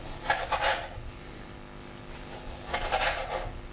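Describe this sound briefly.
Sharp kitchen knife slicing through a firm pea-flour vegan salami on a wooden cutting board.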